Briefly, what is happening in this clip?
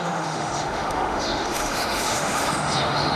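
Outdoor ambience: a steady low hum under scattered short, falling high-pitched bird chirps.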